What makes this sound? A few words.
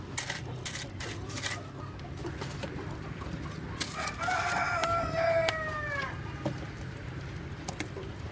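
rooster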